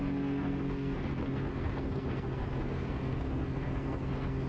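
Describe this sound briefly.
Honda 50 hp four-stroke outboard motor running at steady cruising speed, pushing a small boat, with wind rushing over the microphone.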